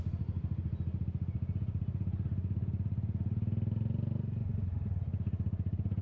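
Motorcycle engine running steadily close by, its firing a fast, even pulse that grows a little louder about three and a half seconds in.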